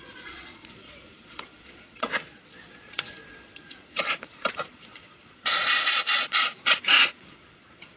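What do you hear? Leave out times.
Greater coucal pecking at and beating a millipede against the wooden floor among empty snail shells: scattered sharp taps and clicks.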